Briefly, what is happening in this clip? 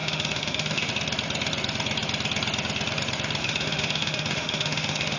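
Harley-Davidson Fat Boy's air-cooled V-twin engine starting, catching almost at once and settling into a steady idle, heard at the exhaust's chrome dual mufflers.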